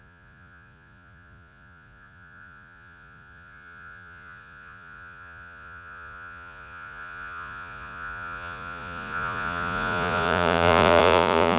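A train approaching, growing steadily louder over about ten seconds, and passing close by near the end, where its running noise peaks and begins to fade.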